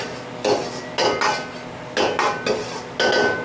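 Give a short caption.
A metal utensil knocking and scraping against a cooking pan while the sauce mixture is stirred.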